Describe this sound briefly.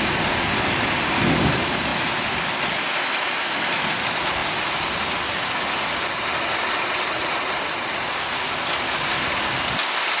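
Heavy rain pouring steadily onto the street and surfaces during a thunderstorm.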